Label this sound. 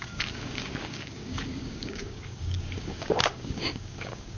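mouth sounds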